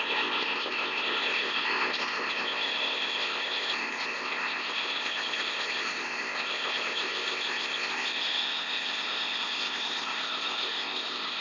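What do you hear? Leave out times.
Tractor diesel engines running hard with a steady mechanical rattle, working under load as one tractor on cage wheels tries to tow another out of deep mud.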